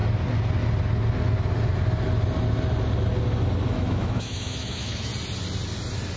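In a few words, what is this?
freight train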